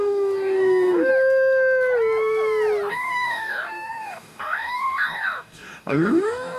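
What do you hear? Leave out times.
People howling in long, held low notes while a three-week-old Chihuahua puppy howls along in short, high, rising-and-falling yowls.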